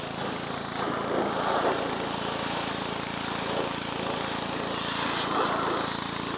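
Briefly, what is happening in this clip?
Pressure washer running steadily, its water jet hissing as it sprays a steel tractor wheel rim and tire.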